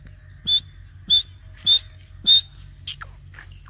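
Grey francolin calling: four loud, shrill, evenly spaced notes about half a second apart, followed by a few fainter calls near the end.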